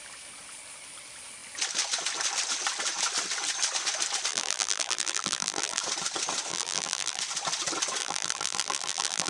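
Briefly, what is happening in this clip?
Creek water pouring in a narrow stream off a log ledge and splashing into a rocky pool: a steady rushing splash that comes and goes across several cuts.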